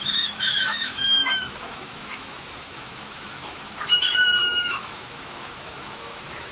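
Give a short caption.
Roosters crowing in the background, three crows in all.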